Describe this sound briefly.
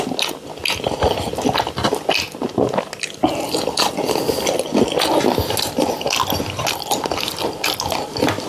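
Close-miked eating of crispy pata (deep-fried pork knuckle) with rice and vegetables: irregular crunches and wet chewing, with many short, sharp bites.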